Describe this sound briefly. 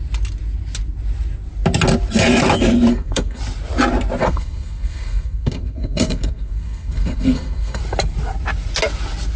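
Metal clinking and rattling as a compact camping gas stove's folding pot supports are opened and the burner is fitted to a gas canister.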